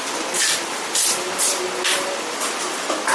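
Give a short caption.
Irregular knocks and clatter of buckets and a plastic scoop, with water splashing, as water is scooped from a bucket and poured into a sand-and-cement heap to mix tile mortar.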